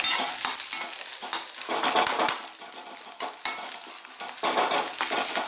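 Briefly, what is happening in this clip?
Cabbage, capsicum and egg sizzling in hot oil in a kadhai while a steel spatula scrapes and taps against the pan in quick, irregular stir-fry strokes.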